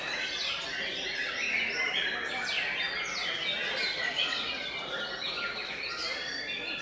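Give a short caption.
White-rumped shamas singing, many birds at once, a dense tangle of quick chirps and downward-sweeping whistled notes.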